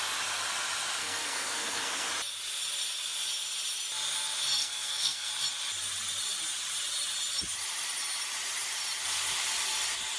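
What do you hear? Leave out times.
Handheld power tools working a large block of ice: a small rotary tool's cutting disc grinding into the ice and an electric drill boring into it. The sound comes in several stretches that change abruptly from one to the next.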